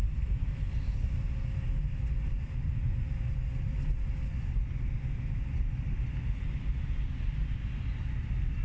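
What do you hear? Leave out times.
Steady low rumble of a long-distance coach bus at highway speed, heard from a passenger seat inside: engine and tyre noise.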